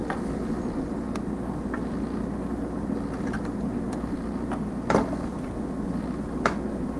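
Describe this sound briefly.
Light clicks and taps of plastic model kit parts being handled, snapped together and set down on a table.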